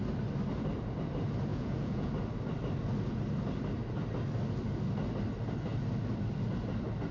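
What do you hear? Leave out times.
Commuter electric trains passing on the line, wheels clattering over the rails over a loud, steady rumble.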